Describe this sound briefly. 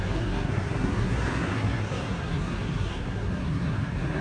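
Steady low background rumble with a faint hiss, with no distinct events; the hand soldering itself makes no sound that stands out.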